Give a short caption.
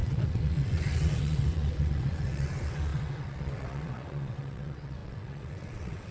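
Car engine and tyre noise heard from inside the cabin while driving.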